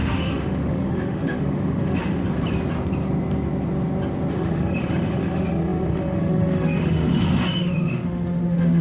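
Inside a BMC Belde city bus under way: its Cummins ISBe 6.7 diesel and ZF Ecomat 6HP504C automatic gearbox drone steadily, the Ecomat's whine faint, while loose interior parts rattle and click throughout. The drone's pitch shifts a little past the middle.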